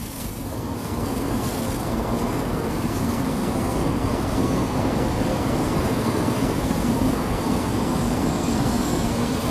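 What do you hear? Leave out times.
A Taiwan High Speed Rail 700T electric train arrives on an underground station platform.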